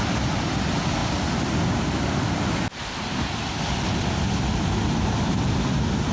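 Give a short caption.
Ocean surf breaking on a beach.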